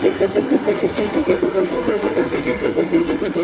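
Battery-powered toy train running along a wooden track: a steady motor hum that pulses evenly about four times a second.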